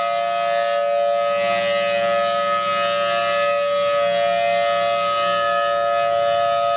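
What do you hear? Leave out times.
Federal Signal Thunderbolt 1000T civil defense siren sounding the steady Alert signal.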